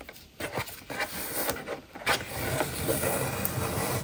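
A ribbon being untied and pulled off a cardboard cake box: faint, irregular rustling and sliding of ribbon over cardboard, with a few light scrapes.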